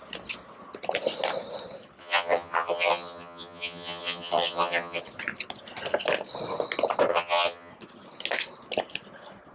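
Clear plastic binder pages rustling and crinkling as they are handled, with irregular small clicks and crackles.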